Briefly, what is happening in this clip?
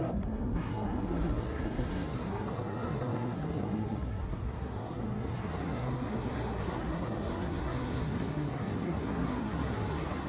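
Loud, steady rush of freefall wind buffeting the skydiving camera's microphone.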